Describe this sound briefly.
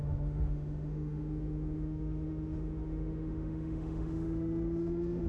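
Mercedes-AMG C43 engine and exhaust heard from inside the cabin.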